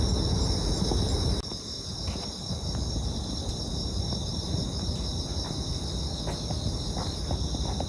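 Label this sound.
crickets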